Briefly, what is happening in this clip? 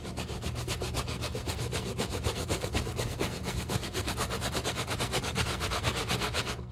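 Stiff-bristle brush scrubbing the rubber tread sole of a leather loafer with foaming cleaner: rapid, continuous scratchy back-and-forth strokes.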